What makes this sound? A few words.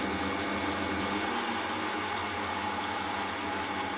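milling machine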